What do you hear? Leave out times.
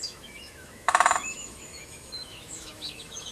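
Great spotted woodpecker drumming on oak timber.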